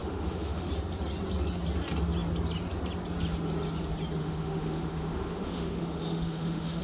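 Honeybees humming steadily around an open hive, the hum settling in about one and a half seconds in, with small birds chirping repeatedly in the background.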